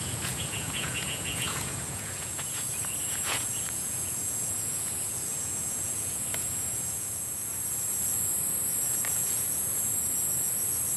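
Steady high-pitched insect chorus, a continuous shrill drone with a fainter pulsing trill beneath it, broken by a few faint sharp snaps.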